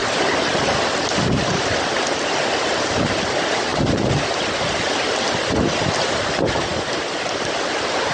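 Heavy rain falling in a steady hiss, with several short gusts of wind buffeting the microphone, the sharpest about six and a half seconds in.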